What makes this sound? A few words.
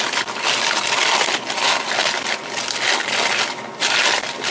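plastic bag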